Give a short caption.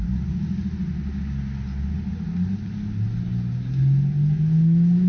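Street traffic: a car engine accelerating, its pitch rising, dropping and rising again.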